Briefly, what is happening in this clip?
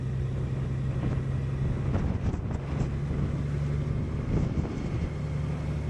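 Honda Gold Wing's flat-six engine running at road speed, its note stepping up and down several times with the throttle, over a steady rush of wind and road noise.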